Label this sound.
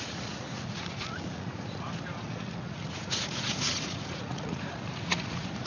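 dog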